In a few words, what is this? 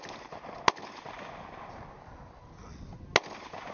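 rifle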